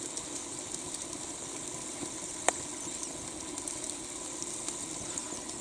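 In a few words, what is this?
background noise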